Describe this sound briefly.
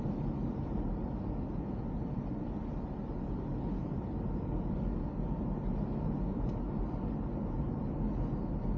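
BMW X4 M40i driving at a steady pace: an even low rumble of road and engine noise, with no revving or gear changes.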